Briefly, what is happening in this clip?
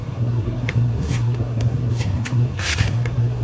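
Kitchen knife slicing a raw carrot lengthwise into thin strips, several separate crisp cuts. A steady low hum runs underneath.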